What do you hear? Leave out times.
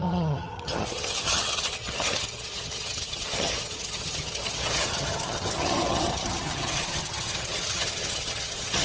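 Stick arc welding with a 2.5 mm electrode.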